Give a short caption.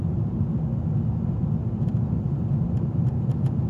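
Steady low drone of an airliner cabin in cruise flight: engine and airflow noise heard from inside the passenger cabin, even throughout.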